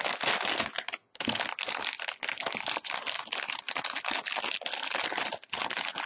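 Crinkling and crackling of a HeroClix foil booster pack as it is handled and torn open, a dense run of crackles with a short break about a second in.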